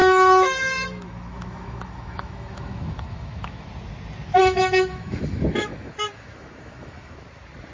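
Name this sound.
lorry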